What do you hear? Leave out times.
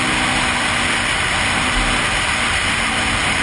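KTM 450 EXC enduro motorcycle's four-stroke single-cylinder engine being ridden hard, its pitch climbing and dropping again and again as the throttle is worked and gears change. It starts quieter.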